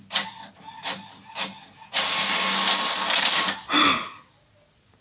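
Printer starting up on its own: three short clicks about half a second apart, then its mechanism whirring steadily for under two seconds, followed by a shorter sound falling in pitch.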